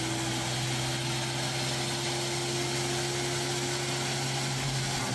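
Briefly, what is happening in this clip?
Zubr electric garden branch shredder running steadily.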